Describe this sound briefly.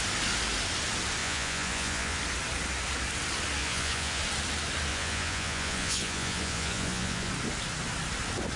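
Heavy rain falling on a flooded road, a steady hiss, with the rumble of traffic driving through the water swelling and fading underneath.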